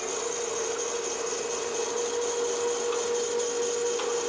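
Electric drive motor and gearbox of a 240-volt welding positioner whining steadily as the faceplate tilts from upright toward flat. Two sharp clicks come about three and four seconds in.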